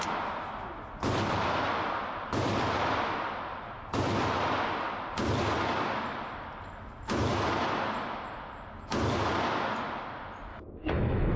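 Glock pistol fired shot after shot in an indoor shooting range: seven sharp, loud shots about one and a half seconds apart, each trailing off in a long echo.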